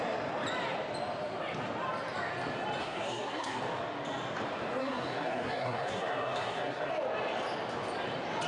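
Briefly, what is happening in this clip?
Basketballs bouncing on a hardwood gym floor, over voices talking throughout and echoing in the large hall.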